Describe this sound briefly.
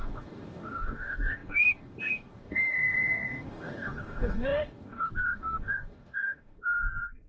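A person whistling a meandering tune in short phrases, over a faint hiss.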